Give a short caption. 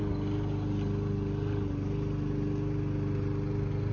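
Gas walk-behind push lawn mower engine running steadily at constant speed while cutting grass.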